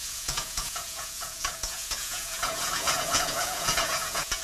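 Thinly sliced raw steak sizzling in hot oil in a wok, with a dense crackle of spitting fat, while metal tongs stir and turn the meat, clicking and scraping against the pan.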